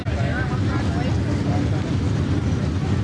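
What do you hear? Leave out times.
A steady low rumble, with indistinct voices of people talking faintly over it.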